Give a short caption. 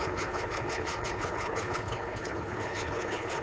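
Metal lathe running steadily while a twist drill in the tailstock chuck bores into a spinning steel bar. There is a steady machine whine with a fast, even pulsing on top.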